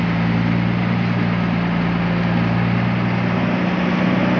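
Unimog expedition truck's diesel engine running at a steady pitch as the truck drives slowly along a rough track, growing slightly louder as it approaches.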